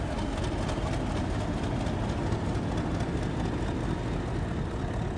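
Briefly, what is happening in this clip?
Class 50 diesel locomotive arriving.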